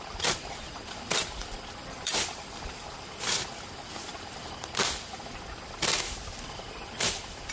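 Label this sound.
grass cutting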